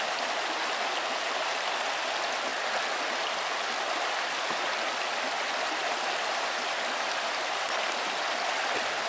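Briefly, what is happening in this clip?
Shallow river running over stones.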